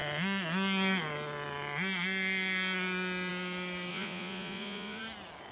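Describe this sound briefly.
Tamiya TNS-B nitro RC car's small glow engine, not yet fully run in or tuned, running and revving up and down as the car is driven.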